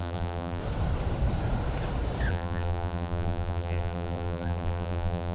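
Steady low rumble of outdoor background noise, with a few faint, short bird notes around the middle.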